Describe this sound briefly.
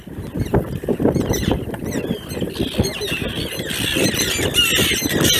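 A breeding colony of mostly common terns.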